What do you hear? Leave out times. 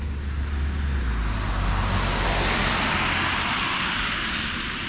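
A car passing on a wet road.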